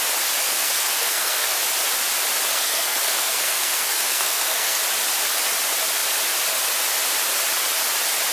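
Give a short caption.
Steady, even hiss of a camera recording underwater on the bottom of a swimming pool, with a faint hum that fades in and out.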